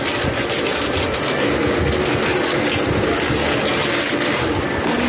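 Aluminium foil crinkling and crackling as it is folded and crumpled by hand around fried fritters.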